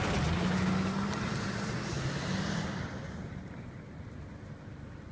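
A motor vehicle's engine running close by, with a low hum, loud for about three seconds and then fading to a quieter steady rumble, with wind on the microphone.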